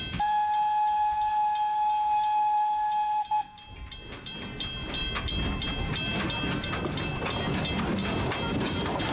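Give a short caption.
Steam whistle of the steam-powered Thomas the Tank Engine replica sounding long, long, short, long.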